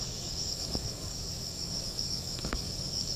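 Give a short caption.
Insects trilling steadily, a high pulsing buzz throughout.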